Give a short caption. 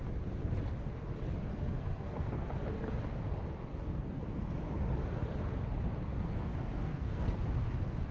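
Wind rushing over the camera microphone of a moving bicycle: a loud, steady rumbling hiss.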